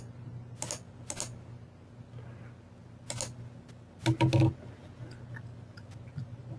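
Clicks of a computer mouse and keyboard: a few single sharp clicks, then a quick cluster of clicks about four seconds in, over a faint steady hum.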